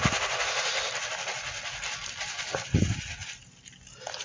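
Lukewarm tap water running in a steady stream at a sink, with a knock about three seconds in, and the stream stops about half a second later.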